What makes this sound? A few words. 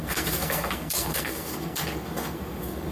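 sticker handling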